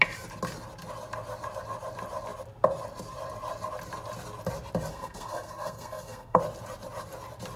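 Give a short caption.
A wooden spoon stirring and scraping a butter-and-flour roux in a saucepan, with frequent sharp taps of the spoon against the pan. A steady sizzle of the hot butter and flour runs underneath.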